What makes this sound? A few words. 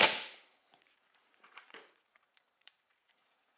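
impact driver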